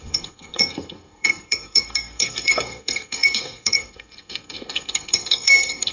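A small silver piece being dipped into a drinking glass of silver-cleaning dip, tapping against the glass again and again in short, ringing clinks at an irregular pace. The loudest clinks come about five and a half seconds in and just before the end.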